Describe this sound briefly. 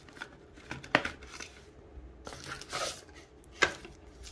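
Cardboard box being opened by hand: scattered clicks and taps of the flaps and inner carton.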